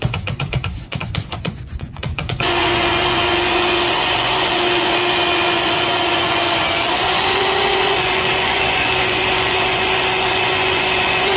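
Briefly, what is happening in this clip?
A hand rubs polishing compound onto a wool buffing pad with quick, uneven strokes.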